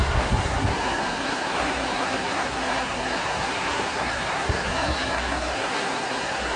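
Fabric being handled close to the microphone, a few soft bumps and rustles in the first second, then a steady background hiss with a single small click partway through.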